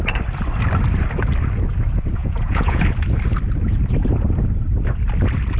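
Wind buffeting the microphone in a steady low rumble, with irregular water splashing at the side of the boat.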